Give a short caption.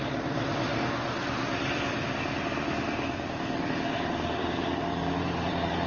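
Scania 164 480's V8 diesel engine pulling away under load, its note climbing through the revs and dropping back at each gear change several times.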